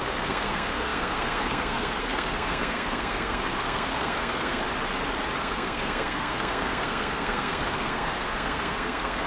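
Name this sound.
rain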